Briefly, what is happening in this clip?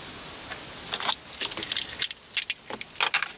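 Irregular metallic clinks, clatters and scrapes from a freshly drilled steel mounting plate being handled and its drill shavings cleared off. They come in small groups over a steady background hiss.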